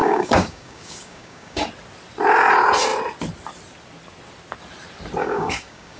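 A cat growling in three short bouts, the longest and loudest about two and a half seconds in, with a sharp click about half a second in.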